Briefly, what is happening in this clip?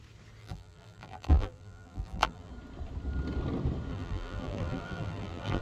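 A van door being unlatched and opened, with sharp clicks and knocks and a rumble as it moves.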